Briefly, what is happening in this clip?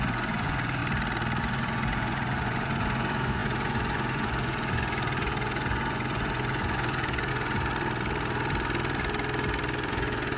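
Single-cylinder diesel engines of two-wheel walking tractors running hard with a rapid, knocking beat, under load as they drive their wheels through deep paddy mud.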